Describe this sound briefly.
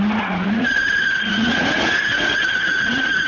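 V8-swapped BMW E30 doing a burnout.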